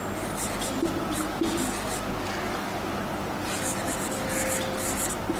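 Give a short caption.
Marker pen writing on a whiteboard: faint scratching strokes.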